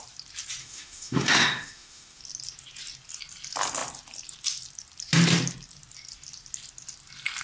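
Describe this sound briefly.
Sliced coconut, almonds and cashews dropped into a nonstick pan of bubbling sugar syrup: about six separate plops and clatters.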